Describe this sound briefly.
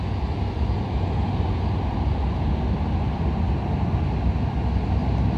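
5-inch FPV quadcopter in flight: a steady low rush of propellers and air.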